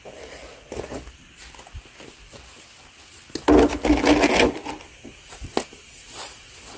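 A sharp knock, then about a second of rustling and scraping close to the microphone as someone handles a leash and puppy right beside it, with a few faint clicks before and after.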